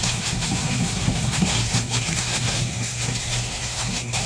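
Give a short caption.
Steady low machine hum, like a motor running, with faint crinkling and light clicks of a plastic bag worn as a glove as a hand presses down a soft pudding in metal trays.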